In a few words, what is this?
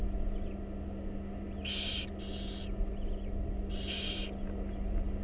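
barn owl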